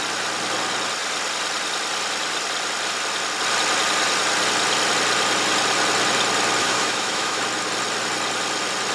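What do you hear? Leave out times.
Oliver 1650's Waukesha six-cylinder diesel engine running at idle, freshly started on ether after its injection lines were bled.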